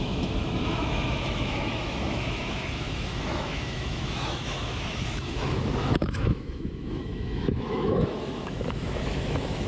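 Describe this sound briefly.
Fire hose jet spraying water onto a burning lorry cab, a steady rushing hiss, with wind buffeting the microphone.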